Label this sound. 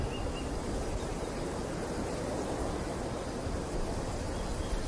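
wind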